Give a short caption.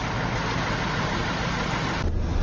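Diesel truck engine running steadily.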